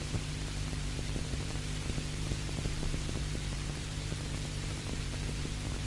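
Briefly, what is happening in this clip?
Steady electrical mains hum, several low tones stacked together, under an even hiss, with no other sound: the noise floor of an old VHS recording of a TV broadcast.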